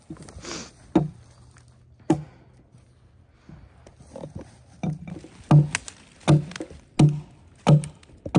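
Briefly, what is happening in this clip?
Heavy blows chopping into wood: a few scattered knocks.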